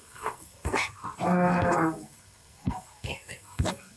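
A short held voiced sound of steady pitch, just under a second long, with a few sharp clicks after it.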